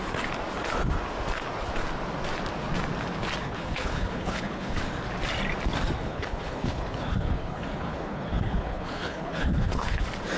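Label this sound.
footsteps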